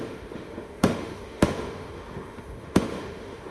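Fireworks going off: five sharp bangs at uneven intervals, two in quick succession at the start, each trailing off briefly.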